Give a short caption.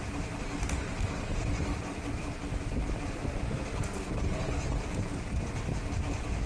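Steady low rumble and hum of background noise, with a few faint clicks.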